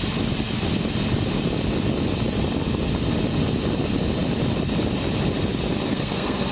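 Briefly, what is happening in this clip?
Hexacopter's six brushless motors and 10-inch propellers running in flight, heard from the camera mounted on the craft: a loud, steady, noisy buzz whose pitch wavers now and then.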